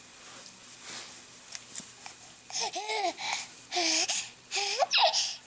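Baby squealing happily, three loud high-pitched squeals starting about two and a half seconds in, each rising and falling in pitch.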